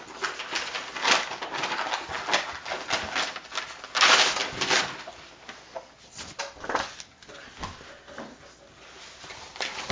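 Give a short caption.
Paper handling: envelopes being torn open and the papers inside unfolded and leafed through, a string of dry rustles and rips.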